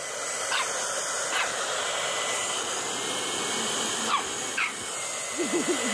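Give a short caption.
Handheld hair dryer blowing steadily on its cool setting, with a Shih Tzu puppy's short barks and yaps breaking in now and then.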